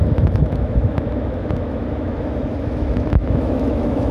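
Wind rumbling on the microphone over a steady low hum, with a few sharp clicks, one louder about three seconds in.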